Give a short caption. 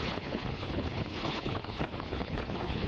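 Wind buffeting the microphone at the window of a moving passenger train, mixed with the train's steady running noise.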